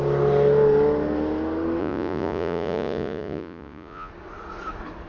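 Ferrari 812 GTS's V12 accelerating hard past, its engine note climbing in pitch and loudness, then dropping away about three seconds in as the car leaves.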